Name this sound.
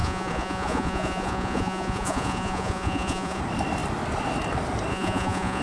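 insect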